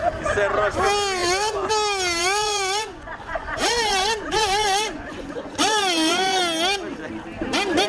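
A person's voice wailing in long, wavering, siren-like notes, four times with short breaks between, over faint crowd chatter.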